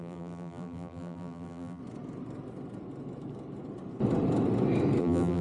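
Steady hum of refrigeration machinery. About four seconds in it turns suddenly much louder, into a dense rushing noise of the condensing unit and its fan running close by.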